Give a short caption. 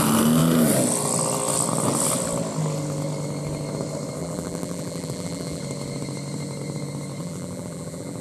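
Engine of a radio-controlled Fokker D.VII biplane model, its note wavering as it grows louder while the plane flies in low and close.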